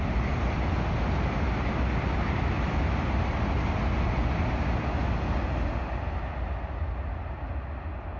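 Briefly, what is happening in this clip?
Shinkansen bullet train passing at speed.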